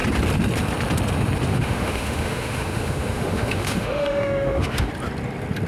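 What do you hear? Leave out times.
Mountain bike rolling fast down a rough forest trail, with tyre noise, rattles and knocks over the bumps, and wind on the microphone.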